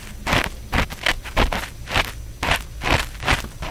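Ear pick scratching and scraping inside the silicone ears of a 3Dio binaural microphone for ASMR ear cleaning, in short, uneven strokes of about three a second.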